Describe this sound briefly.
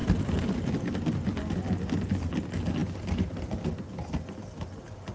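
Small live-steam model steam locomotive running with a train of wagons.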